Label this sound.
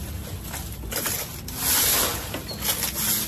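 garden tool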